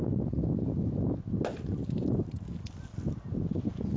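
Wind buffeting the microphone: a loud, uneven low rumble, with a light click about one and a half seconds in.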